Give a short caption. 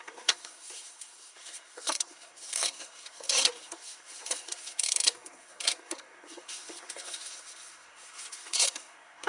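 Ratchet wrench clicking in short, irregular strokes while tightening the throttle body's mounting bolts.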